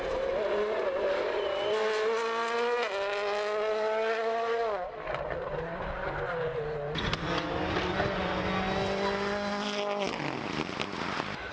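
Rally cars at speed: two passes of hard-driven engines, each note climbing steadily and then dropping sharply as the driver lifts off, the first about four and a half seconds in, the second near the end.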